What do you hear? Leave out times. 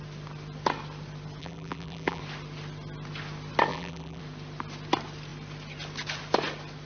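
Tennis ball struck back and forth with rackets in a clay-court baseline rally.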